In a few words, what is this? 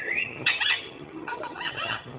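parakeet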